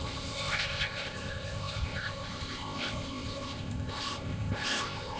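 JJRC Pentium S1 RC speedboat's small brushed electric motor running with a high whine. Its pitch dips and climbs several times, most deeply about four to five seconds in.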